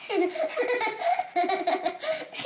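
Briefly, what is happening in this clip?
A young child laughing in a run of short bursts.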